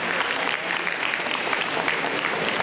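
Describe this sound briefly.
Audience applauding: many hands clapping steadily, with some voices mixed in.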